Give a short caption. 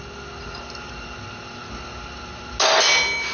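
Steel bar and rod stock clanking and knocking against a steel worktable as it is handled, in irregular sharp metal impacts with some ringing.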